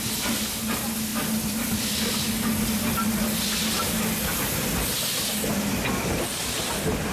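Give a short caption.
Steam locomotive No. 92203 Black Prince, a BR Standard Class 9F 2-10-0, hissing steam.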